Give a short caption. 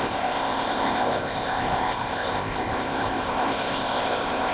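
Handheld gas torch flame hissing steadily into an offset smoker's firebox, lighting charcoal briquettes and lump charcoal. Its tone shifts a few times as the flame is moved.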